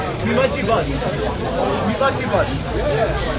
open restaurant area on place Jemaa El Fna, sound of steam and cooking pots, kitchen and restaurant ambience
(Sony PCM D50, OKM2)
Morocco, 24 February 2014